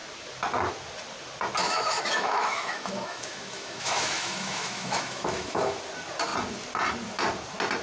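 Metal spatula scraping and knocking against an aluminium frying pan as a pancake is loosened and flipped, in a run of irregular short scrapes and taps.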